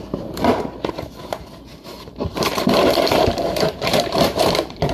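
Plastic packaging handled: a sharp click about half a second in and a couple of lighter knocks, then steady crinkling and rustling from about two and a half seconds on.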